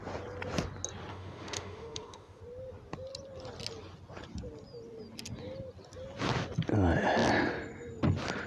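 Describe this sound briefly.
Scattered light clicks and knocks of fishing tackle and pole sections being handled.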